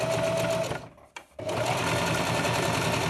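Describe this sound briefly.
Singer sewing machine stitching a one-step buttonhole, running steadily with a fast even stitching rhythm and a motor whine.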